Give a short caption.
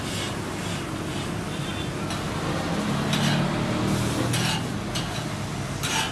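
Beef patties and a griddle of mushrooms sizzling steadily on a commercial gas grill, with a metal spatula scraping and clinking against the grill grates a few times.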